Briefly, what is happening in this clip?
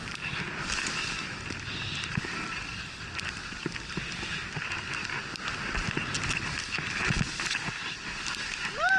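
Skis hissing and scraping over snow at speed, with wind rushing over the camera microphone and scattered short knocks and clatters from the skis and poles.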